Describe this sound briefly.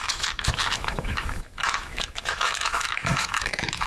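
A cat crunching and chewing dry kibble, a dense run of crisp crunches that barely lets up.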